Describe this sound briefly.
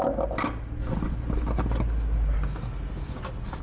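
Hand-handling noises against a car's underbody panel.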